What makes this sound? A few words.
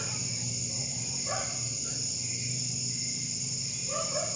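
animal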